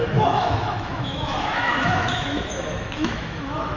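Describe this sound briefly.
Table tennis balls knocking on tables and paddles across a large gym hall, mixed with brief high squeaks and voices in the background.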